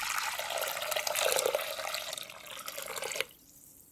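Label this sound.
pouring water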